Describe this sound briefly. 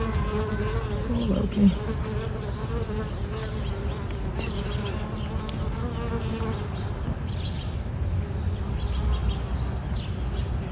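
Honey bees buzzing, a faint wavering hum that rises and falls in pitch.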